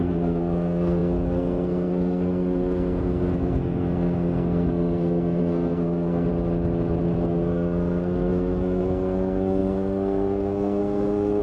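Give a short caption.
2019 Yamaha MT-09's 847 cc inline-three through an Akrapovic carbon full-system exhaust with no dB killer, under way: it cruises steadily.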